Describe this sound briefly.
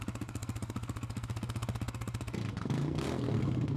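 Kawasaki KLX140 dirt bikes' single-cylinder four-stroke engines heard in a run of separate clips.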